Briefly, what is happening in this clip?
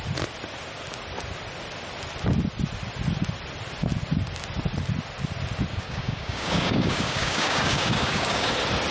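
Wind buffeting the microphone in irregular gusts.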